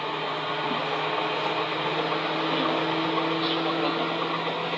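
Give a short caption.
Running sound inside a Seibu 2000 series electric train in motion: a steady rumble of wheels and running gear with a low steady hum underneath.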